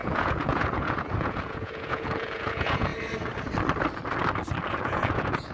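Strong wind buffeting the microphone in uneven gusts.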